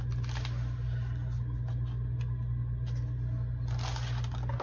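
Paper being handled, with light rustling and soft taps as a junk-journal pocket is pressed down, and a livelier burst of rustling and clicks about four seconds in as a plastic box of paper scraps is moved. A steady low hum runs underneath.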